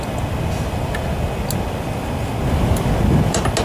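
A few light metallic clicks and taps from a feeler gauge and hand tools handled against a small engine's ignition coil and flywheel, with a short cluster of clicks near the end. A steady low rumble runs underneath.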